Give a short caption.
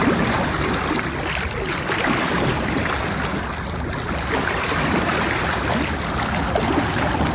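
Small waves lapping against a rocky lakeshore: a steady wash of water noise that swells louder several times.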